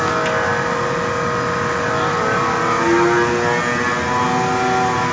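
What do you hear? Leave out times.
Steady whirring hum of the small electric fan in a MindFlex EEG game that blows a foam ball into the air, with some of its tones shifting in pitch from time to time. It is heard as played back over room speakers.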